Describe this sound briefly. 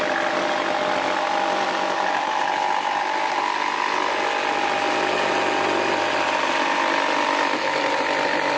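Mafell P1cc jigsaw running steadily as it cuts a curve through 45 mm H3 treated pine.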